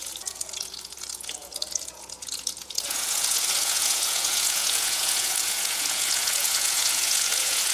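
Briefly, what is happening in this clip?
Butter and oil frying with whole spices in a pot.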